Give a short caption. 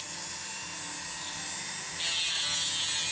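Corded handheld rotary carving tool running steadily, its small round bit grinding a slot into a basswood fin. The cutting comes in four stretches of louder, rougher grinding.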